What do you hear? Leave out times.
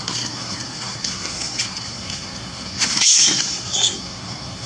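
Macaques calling.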